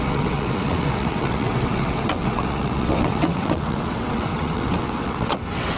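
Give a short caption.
A car engine running steadily close to the microphone.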